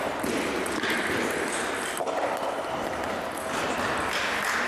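Table tennis hall ambience with scattered sharp clicks of celluloid balls. Applause starts to build about three and a half seconds in at the end of the match.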